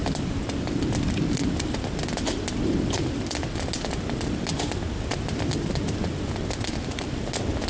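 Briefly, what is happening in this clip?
Wood campfire crackling, with sharp pops scattered throughout.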